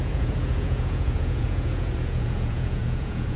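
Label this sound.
car engine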